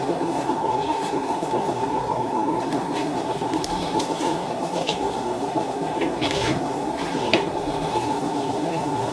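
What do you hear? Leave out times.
Close-up eating sounds: a person biting into and chewing a breakfast sandwich, with scattered wet, squishy clicks and smacks, over a steady low hum.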